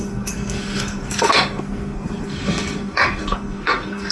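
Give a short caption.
Small metal parts and a hand tool clicking and clinking at a Harley-Davidson Sportster's front gas tank mount as it is bolted back on. The sharp clinks come one at a time.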